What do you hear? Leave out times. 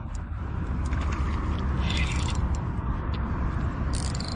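Spinning reel being cranked, its gears whirring and clicking, with several short hissy bursts over a steady low rumble.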